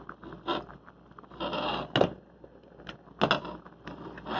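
A glass lid clinking and scraping on the rim of a metal pot as it is set half-on, with two sharp clinks in the middle, over rice and pumpkin boiling in the pot.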